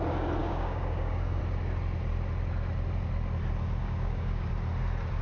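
Motorcycle engine running at a steady speed, its pitch unchanging, under a constant rush of wind noise.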